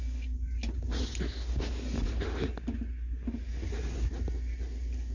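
A steady low hum, with scattered light knocks and rustles from the phone being handled and moved about, the loudest about two seconds in.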